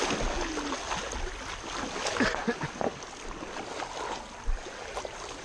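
River water splashing and sloshing as people swim and wade through a shallow river, with one sharp, louder hit about two and a half seconds in.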